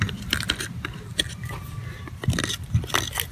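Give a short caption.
Hook knife shaving wood out of a carved spoon's bowl: short, irregular scraping cuts and light clicks of the blade.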